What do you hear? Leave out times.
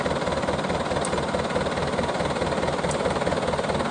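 An engine idling steadily, with an even, rapid low throb.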